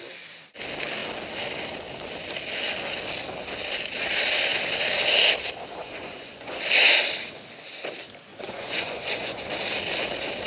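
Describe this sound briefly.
Snowboard carving through snow: a continuous hiss and scrape of the board on the snow, mixed with wind rushing over the microphone. It swells louder several times as the board digs in and sprays snow.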